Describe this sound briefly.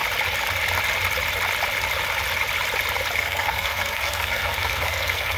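Small waterfall: thin streams of water trickling and splashing down stone ledges in a steady, even rush that is mostly high and bright, with almost no low rumble.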